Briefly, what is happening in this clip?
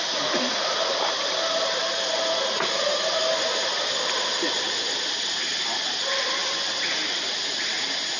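Steady forest insect chorus: a continuous high-pitched buzz over a hiss, with faint short chirps or squeaks now and then and a couple of sharp clicks.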